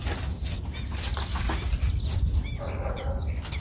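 Paper instruction sheets rustling and crinkling as they are handled, in short irregular crackles over a steady low rumble.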